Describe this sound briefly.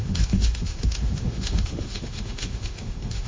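Block of Parmesan grated on a long, fine stainless-steel rasp grater: a quick, even run of short scraping strokes.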